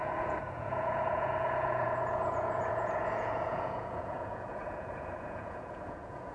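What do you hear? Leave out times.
Radio-controlled 1/14 Tamiya King Hauler truck driving by with a steady hum of several tones.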